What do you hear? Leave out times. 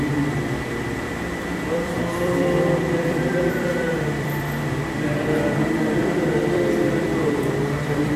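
Voices singing a slow devotional aarti hymn in long, wavering held notes, over a steady low hum.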